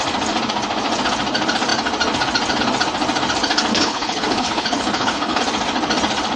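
Hand-cranked 1908 35mm film projector running, its mechanism making a steady, rapid clatter as the film is cranked through, with one slightly louder click about three and a half seconds in.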